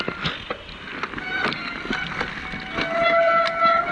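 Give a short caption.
Mountain bike riding down a rough trail.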